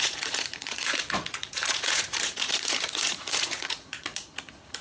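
Gold foil sachet crinkling and crackling as it is worked open by hand. Dense crinkling for about four seconds, loudest about two seconds in, then dying away to a few small clicks.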